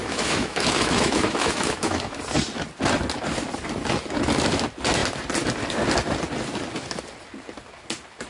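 Paper sack of pelleted cow manure rustling and crinkling as it is handled, with one louder crackle about three seconds in; the rustling dies down near the end.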